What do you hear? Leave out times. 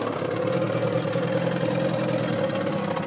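Boat engine idling, a steady, even hum.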